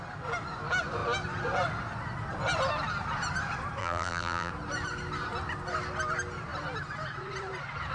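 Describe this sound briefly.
A large flock of Canada geese and white-fronted geese calling all at once, a dense, continuous chorus of overlapping honks, with a low steady rumble underneath.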